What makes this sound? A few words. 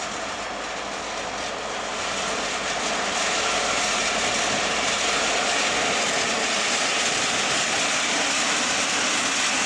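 diesel locomotive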